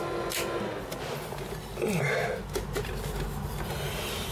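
A running Amiga 4000's steady hum cuts off about half a second in, its lowest tone sliding down as it winds down. This is followed by several sharp clicks and a scrape as a CPU card is handled and pulled.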